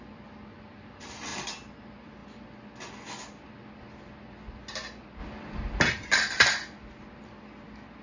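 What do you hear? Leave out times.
Dishes and cutlery clattering as a plate with a spoon and fork is set down on a table.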